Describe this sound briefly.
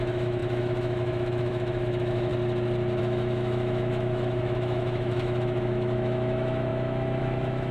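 Goggomobil's small two-stroke twin engine running under way, heard from inside the car over tyre and road noise. The engine note rises slowly as the car gathers speed.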